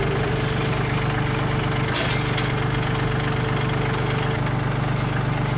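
Compact tractor engine idling steadily, with a single sharp knock about two seconds in.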